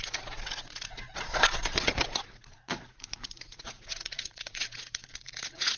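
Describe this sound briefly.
A foil trading-card pack from a 2022 Topps Five Star box crinkling and rustling in the hands as it is handled and torn open, in irregular bursts with brief pauses.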